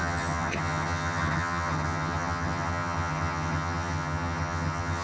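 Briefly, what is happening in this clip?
Steady low outdoor background rumble.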